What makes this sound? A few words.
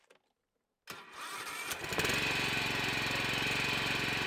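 lawn mower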